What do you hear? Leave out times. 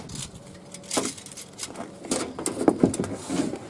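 Scattered clicks and knocks of a tape measure and pencil being handled on a sheet of MDF.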